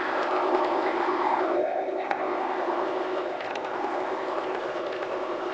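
Homebuilt wooden 1:16 remote-control Maus tank with a Heng Long 5.3 drive system running, its electric drive whirring steadily as it moves, with a couple of faint clicks about two and four seconds in.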